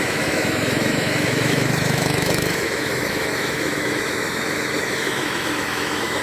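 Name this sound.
engine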